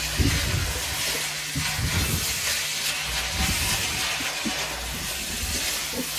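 Minced meat frying in a hot pan over high heat, its water cooked off and browning in its own fat: a steady sizzle, with a few soft knocks scattered through.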